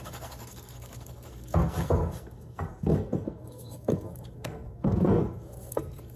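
A handful of short knocks and rustles from a plastic garlic-salt shaker being shaken over a metal pan of raw chicken, starting about one and a half seconds in and spaced irregularly over the next few seconds.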